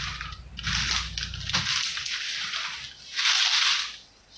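Clothes iron being slid over baking paper, the paper rustling and crinkling in several strokes, the loudest near the end, as grated candle wax is melted into a printed sheet.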